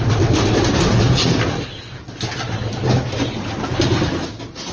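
Racing pigeons cooing in a loft, low drawn-out coos in two spells, with a few short light taps among them.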